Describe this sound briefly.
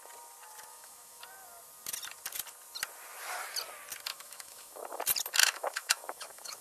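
A piece of angle iron clanking and scraping against the steel track frame and idler of a mini skid steer in several short bouts.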